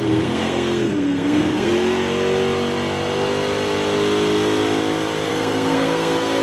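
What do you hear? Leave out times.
Mega truck engine at full throttle pulling a weight-transfer sled, revs climbing and holding high.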